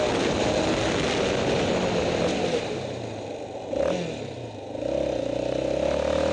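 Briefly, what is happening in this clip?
Yamaha Raptor 350 ATV's single-cylinder four-stroke engine, heard from on board, revving up and falling back again and again as it is ridden through the bends, with a few brief dips when the throttle is shut off.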